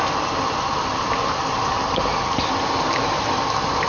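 Pot of soup boiling on the stove: a steady bubbling hiss, with a couple of faint clicks about halfway through.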